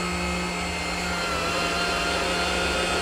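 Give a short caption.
A table saw running as it cuts a small strip of wood.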